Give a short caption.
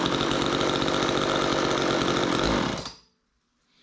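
Homelite two-stroke chainsaw engine starting and running in several separate spells, each cutting off abruptly. It first runs in a pulsing, uneven rhythm.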